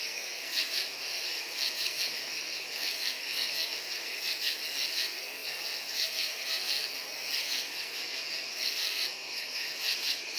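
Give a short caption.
A night chorus of crickets and katydids: a dense, high, rapidly pulsing chirring.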